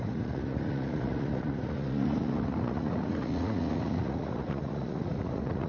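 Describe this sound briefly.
Quad bike (ATV) engine running under way, its pitch rising and falling a few times as it speeds up and eases off, with wind noise on the microphone.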